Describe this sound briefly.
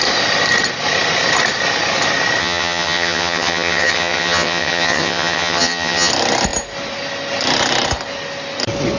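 Bosch electric demolition hammer chiselling a hole into an old floor, with a vacuum extractor hose sucking up the dust at the hole.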